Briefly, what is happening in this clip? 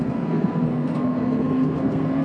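Tatra T3S tram running on street track, heard from the driver's cab: a steady rolling rumble with the traction motors' whine.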